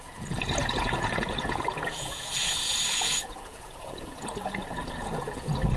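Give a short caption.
A scuba diver's regulator breathing underwater: a short hissing inhalation alternating with a longer rush of exhaled bubbles, about seven or eight breaths.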